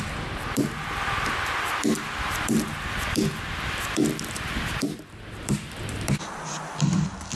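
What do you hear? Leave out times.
Scandinavian forest axe chopping into the trunk of a small standing tree to make the back cut of a felling notch.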